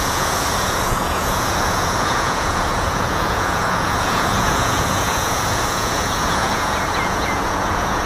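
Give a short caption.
Walkera QR Y100 mini hexacopter's electric motors and propellers buzzing steadily in flight.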